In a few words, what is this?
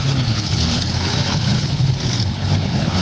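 truck engine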